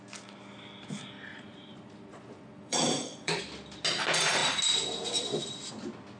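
Glassware clinking and clattering behind a bar as a beer is fetched: after a quiet stretch, a sudden clatter about two and a half seconds in, then a run of ringing glass clinks and knocks.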